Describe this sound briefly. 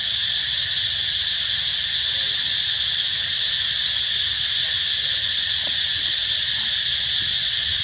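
Steady chorus of insects: a high, shrill drone that holds level without a break.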